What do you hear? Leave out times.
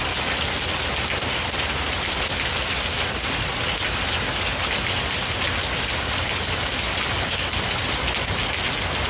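Heavy rain falling steadily in a downpour, an even hiss of countless drops striking the yard and porch roof.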